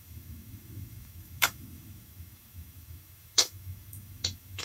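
A few faint, sharp clicks, about four at uneven intervals, the loudest two near one and a half seconds in and near the end, over a low steady hum.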